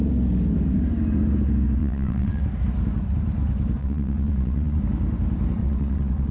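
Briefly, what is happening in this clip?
ATV engine slowing.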